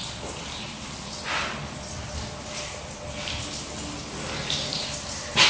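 Water showering from a plastic watering can's sprinkler spout onto loose soil in a raised garden bed, a faint steady patter.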